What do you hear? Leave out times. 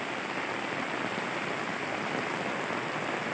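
Heavy rainstorm downpour falling on a rocky river and the surrounding forest, a steady dense hiss mixed with the rushing river.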